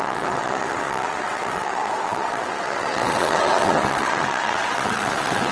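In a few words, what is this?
jet engine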